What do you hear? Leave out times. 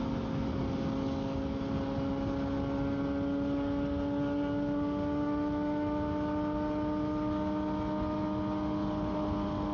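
Sport motorcycle's inline-four engine pulling hard at speed.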